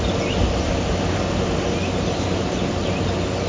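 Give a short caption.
Steady outdoor background noise with a low hum, and a few faint, brief bird calls now and then.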